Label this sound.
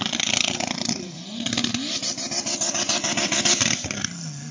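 car engine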